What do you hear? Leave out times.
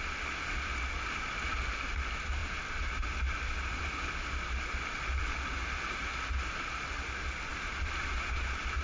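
Steady rush of river water over rocks, with wind buffeting the microphone in uneven gusts.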